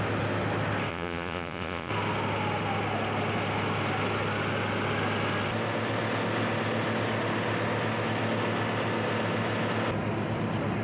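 Fire engine running steadily to drive its pump, a deep constant drone under a broad hiss of water jets. The mix changes abruptly in tone about one, five and a half and ten seconds in.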